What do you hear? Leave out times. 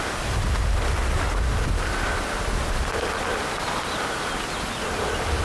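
Wind buffeting the microphone of a camera on a moving bicycle.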